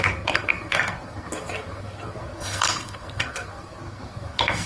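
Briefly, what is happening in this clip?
Covered stainless steel cooking pot on the stove with mussels steaming inside: irregular clicking, ticking and rattling of the glass lid, with a few louder knocks, over a faint steady hum.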